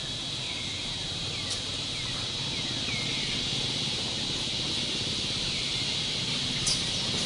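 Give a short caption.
Steady high insect drone, like cicadas or crickets, over a low outdoor hum, with several short falling chirps scattered through it.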